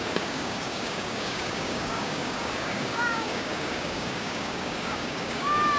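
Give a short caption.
Steady wind rushing through eucalyptus trees and dry grass. A few short, high calls that rise and fall in pitch sound over it.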